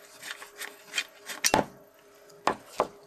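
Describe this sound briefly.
Screwdriver turning the screw of a rusty hand-plane iron and cap iron to take them apart, with metal scraping and clicking.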